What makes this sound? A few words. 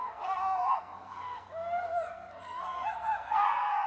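musket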